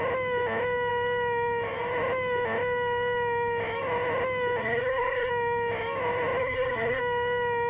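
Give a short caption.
A man's high, nasal 'eeeeh' screech, the 'most annoying sound in the world', looped over and over.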